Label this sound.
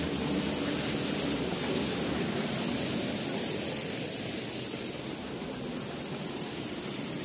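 waterfall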